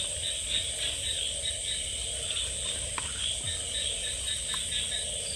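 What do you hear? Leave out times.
Night chorus of crickets and other insects, a steady high trill with a pulsing chirp beneath it. A few faint clicks come from the net trap being handled.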